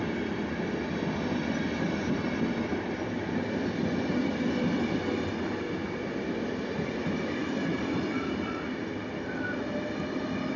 Via Gioacchino Rossini, Cantù Asnago CO, Italy - Train station with train announcement.
High speed train incoming, then an announcement on the loudspeaker, sounds of road works, an airplane and a second train.
Recorded on a Zoom N5. Low-pass filter.
ig@abandonedsounds